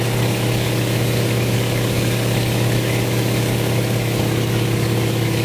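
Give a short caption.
Float plane's piston engine and propeller, heard from inside the cabin, running with a steady drone.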